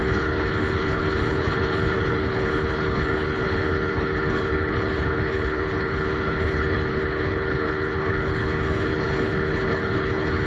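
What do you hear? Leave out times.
Modified motorcycle engine held at full throttle, running at steady high revs with road and wind noise.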